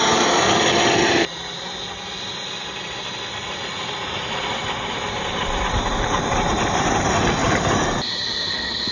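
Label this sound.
RC car motor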